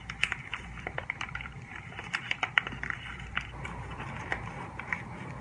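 Origami paper crinkling and rustling as hands fold and crease a paper bird, heard as irregular small crackles and clicks.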